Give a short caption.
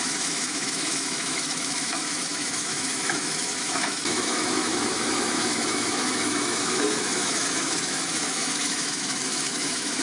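Fish curry boiling hard in a large aluminium pot on a stove: a steady rushing noise with sizzling and bubbling.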